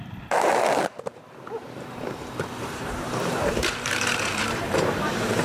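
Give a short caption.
Inline skate wheels rolling on hard ground.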